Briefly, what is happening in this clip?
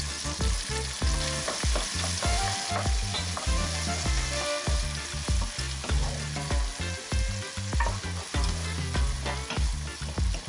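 Diced onion, red bell pepper and peas sizzling in oil in a stone-coated frying pan while a wooden spoon stirs and scrapes them.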